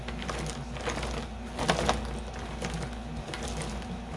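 Chalk pastel sticks clicking and knocking against one another as they are sorted through in their box, a few light irregular taps.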